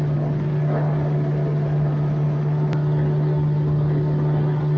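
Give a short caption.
Outboard motor of an inflatable motorboat running at a steady cruising speed, its drone holding one unchanging pitch, over a hiss of water and wind.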